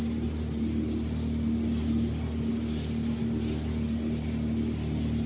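Williams 280 inflatable tender's engine running under way at a steady pitch, with a faint hiss of wind and water.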